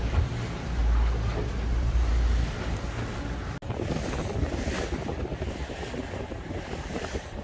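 Offshore fishing boat with twin 200 hp outboards running at trolling speed through open-ocean swell: heavy wind buffeting on the microphone over the rushing wash of the wake and hull, cut abruptly about three and a half seconds in to a more splashy rush of water.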